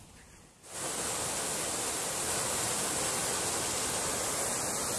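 Water rushing steadily over a small river weir, the dam's overflow pouring into the pool below. It cuts in suddenly about a second in and stays loud and even.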